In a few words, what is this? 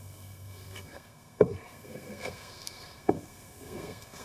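sharpening stone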